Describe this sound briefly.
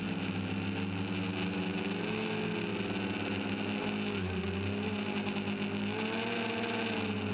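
Quadcopter drone's electric motors and propellers running with a steady, loud hum, heard close up from the camera mounted on the drone.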